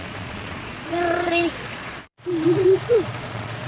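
Heavy rain falling steadily, a constant even hiss. A voice calls out briefly in the middle, and the sound cuts out for an instant about two seconds in.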